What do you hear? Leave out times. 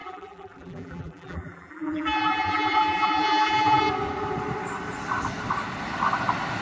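WDM3A ALCo diesel locomotive sounding its multi-tone horn in two blasts.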